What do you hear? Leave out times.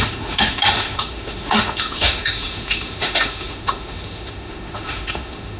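Close-miked chewing and wet mouth sounds of someone eating beef pho noodles, with scattered sharp smacks and clicks.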